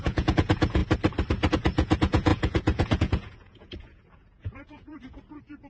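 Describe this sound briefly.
A machine gun firing long automatic bursts.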